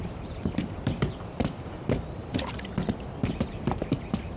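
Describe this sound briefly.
Horse hooves clip-clopping on pavement.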